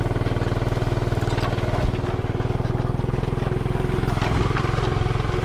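Vehicle engine running at a steady speed, with a fast, even throb.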